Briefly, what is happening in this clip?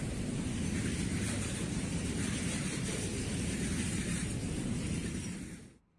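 Container freight train passing close by: a loud, steady rumble and rattle of wagon wheels on the rails.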